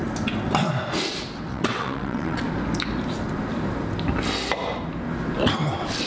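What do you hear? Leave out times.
A person eating a persimmon and handling a drink: irregular clicks, knocks and mouth noises over a steady low hum.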